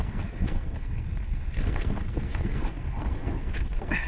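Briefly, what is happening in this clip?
Mountain bike descending rock and dirt trail, heard from a chest-mounted camera: a steady low rumble from the tyres and the moving air, with constant rapid rattling and clattering from the bike over the rough ground.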